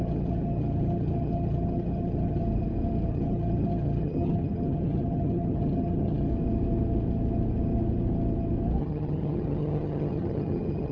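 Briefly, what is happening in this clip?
Jelcz M121MB city bus heard from inside the passenger saloon while under way: the drivetrain drones steadily with a high whine over the engine's low rumble.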